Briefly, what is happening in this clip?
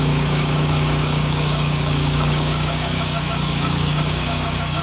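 Wood-Mizer LT30 Hydraulic band sawmill running, its band blade cutting through a red oak cant with a steady high hiss over the engine.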